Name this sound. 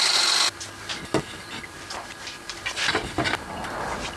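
miter saw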